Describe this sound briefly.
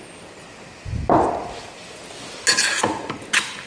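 Metal utensils clinking and scraping against a perforated stainless steel steamer bowl as couscous is stirred.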